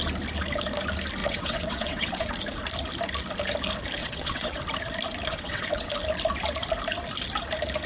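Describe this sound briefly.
Steady trickling and bubbling of aquarium water circulating, with fine splashing throughout.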